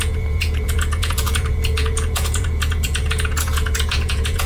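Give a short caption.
Continuous typing on a Magic-Refiner mechanical keyboard with blue clicky switches: a rapid run of sharp key clicks with only a couple of short pauses, over a steady low hum.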